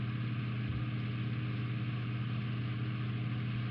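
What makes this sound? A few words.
machine hum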